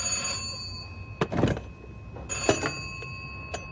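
An old candlestick telephone's bell rings twice, each time a steady high metallic ring lasting about a second. A couple of faint knocks fall in the gap between the rings.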